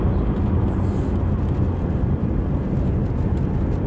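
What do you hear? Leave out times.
Car driving along a sealed road, heard from inside the cabin: a steady, even rumble of engine and tyre noise.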